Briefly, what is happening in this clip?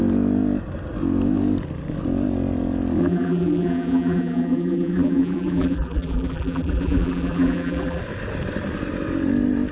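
Single-cylinder two-stroke engine of a 2018 KTM 300 TPI dirt bike, revving up and dropping back again and again as the throttle is opened and shut while riding.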